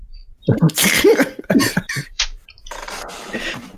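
A man laughing hard in several breathy, gasping bursts, trailing off into a softer exhale.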